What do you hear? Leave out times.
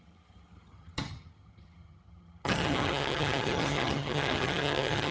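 Starter cranking the HMMWV's 6.2-litre V8 diesel on a first start attempt after restoration.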